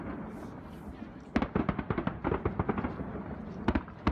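Aerial firework shells bursting. A sparser stretch of about a second gives way to a rapid run of bangs and crackles, then two sharp, louder bangs near the end.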